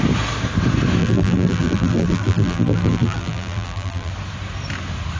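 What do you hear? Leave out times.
Tata Sumo passenger jeep driving, heard from inside the cabin: steady engine and road noise with a low hum.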